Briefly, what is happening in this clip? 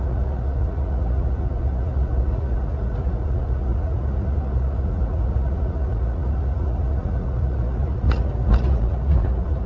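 Steady low engine and road rumble inside a camping-car's cab as it drives slowly.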